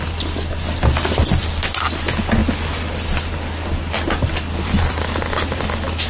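A cat batting a small toy ball about on the floor: scattered light taps and scuffs, with one sharper click about one and a half seconds in.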